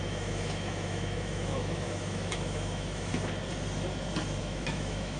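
Metal spatula scraping across and tapping on a steel rolled-ice-cream cold plate as the blueberry ice cream mixture is spread flat, with a few sharp clicks. Under it runs a steady low machine hum.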